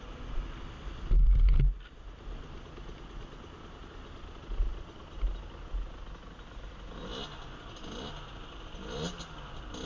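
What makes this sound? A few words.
motorcycle engine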